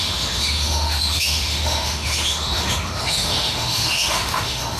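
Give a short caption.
Small birds chirping over and over in high, short notes, over a steady low hum.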